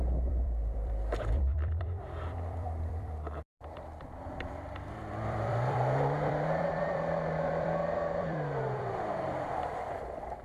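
Lada Niva four-cylinder engine working off-road: a heavy low rumble from on board the car, then, after an abrupt cut about three and a half seconds in, an engine revving up under load, holding for a few seconds and dropping away as the Niva climbs a rutted snowy track, fading near the end.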